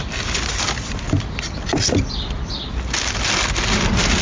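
Tissue-paper wrapping rustling and crinkling as a snapback hat is unwrapped by hand, with a few brief sharp knocks in the middle, the loudest just before two seconds in. The rustling eases for a moment and picks up again near the end.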